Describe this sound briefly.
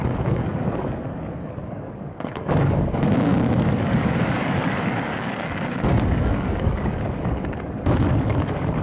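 Aerial firework shells bursting.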